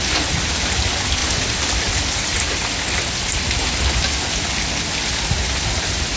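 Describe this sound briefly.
Small hail falling steadily onto a garden, its gravel paths and a wooden deck railing: a dense, even hiss made of many small ticks and taps.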